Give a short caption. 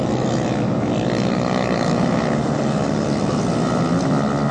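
A pack of racing quads (ATVs) running hard, several engines overlapping and revving up and down as they work around the track.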